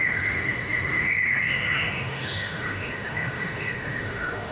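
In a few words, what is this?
insects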